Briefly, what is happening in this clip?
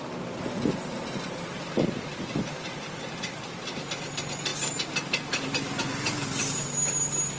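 Road and engine noise of a moving vehicle heard from on board, with wind buffeting the microphone.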